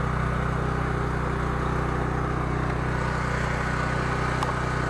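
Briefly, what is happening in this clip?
Small 13-horsepower engine driving a high-pressure jetter pump, running steadily at a constant speed.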